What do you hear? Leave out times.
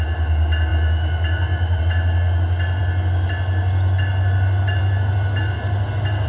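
HO scale model diesel locomotives pulling a hopper train along the track.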